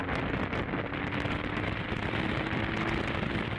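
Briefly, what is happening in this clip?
Heavy wind buffeting on a motorcycle-mounted camera's microphone while riding a BMW R 1200 GS Adventure, its boxer-twin engine running underneath.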